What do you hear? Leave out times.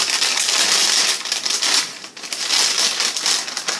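Small plastic baggie crinkling and rustling in dense crackles as it is handled and opened.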